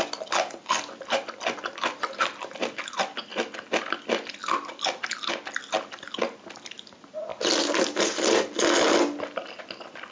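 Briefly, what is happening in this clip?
Close-miked eating of spicy instant noodles in broth.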